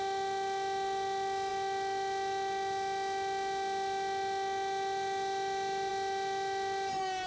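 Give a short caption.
Electric rotary civil-defence siren holding a steady all-clear (Entwarnung) tone.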